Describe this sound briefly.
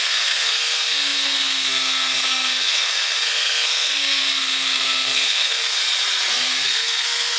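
Ryobi hammer drill with a 3/16-inch masonry bit running continuously as it bores a hole into brick.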